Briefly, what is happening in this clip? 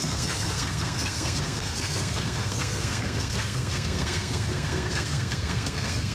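Train behind a 1927 Baldwin 2-8-0 Consolidation steam locomotive rolling over track and switches.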